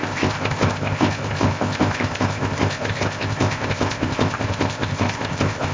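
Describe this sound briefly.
Mid-2000s GE WCSR2090D2WW top-load washer agitating a large load: water sloshing and splashing around the clothes over a steady low motor hum.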